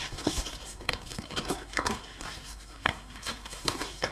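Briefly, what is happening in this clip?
A folded paper poster being handled and unfolded: dry paper rustling and crinkling, with sharp flaps and snaps of the sheet.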